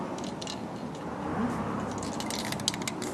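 Aerosol spray paint can rattling: short clusters of metallic clinks, about half a second in and again near three seconds.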